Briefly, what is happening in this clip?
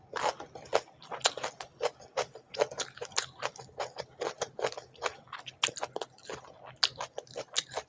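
Close-miked chewing of crunchy food.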